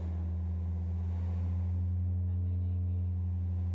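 Deep, steady bass tone played from a phone through a JBL PA sound system during a sound check. It starts just after a brief dip about a tenth of a second in and holds one pitch without change.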